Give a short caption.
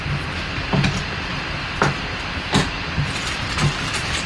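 Scattered light clicks and taps at irregular intervals over a steady background hiss.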